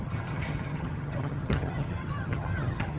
Sanchong District, New Taipei City - play Basketball
Basketball, Rode NT4+Zoom H4n